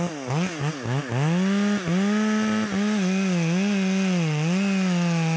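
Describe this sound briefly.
Chainsaw at full throttle cutting wood, its engine pitch dipping and recovering again and again as the chain bites into the cut.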